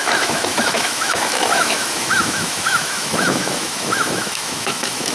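A bird calling a run of short, identical notes, each rising then falling in pitch, coming slower and slower until they stop about four seconds in. Over it are sharp clicks and knocks of the steel scissor jack and its ratchet handle being handled, with two of the loudest knocks near the end.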